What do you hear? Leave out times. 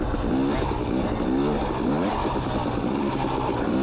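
KTM 250 XC two-stroke dirt bike engine under way, its pitch rising and falling with the throttle, with wind rumble on the microphone.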